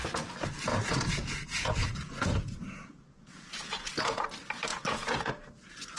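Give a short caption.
Irregular clicks, knocks and rattles of metal and plastic parts being handled as an air cleaner housing is unclipped and lifted off a carburetor, with quieter pauses between bouts of handling.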